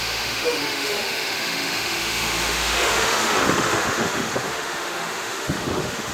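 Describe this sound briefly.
A steady mechanical hum.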